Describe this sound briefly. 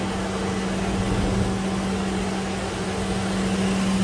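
Spindle of a Mazak Variaxis i-700 5-axis machining center running steadily, a constant hum with one strong low tone.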